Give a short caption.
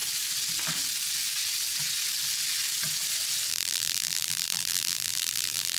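Sliced red onions, curry leaves and garlic frying in hot oil in a pan, a steady sizzle, while a spatula stirs and scrapes them about.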